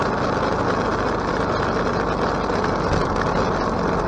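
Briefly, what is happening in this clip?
KTM 1050 motorcycle's V-twin engine running under way, mixed with rushing wind noise.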